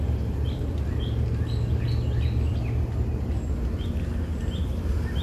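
A small bird chirping over and over, short calls about two a second, over a steady low rumble.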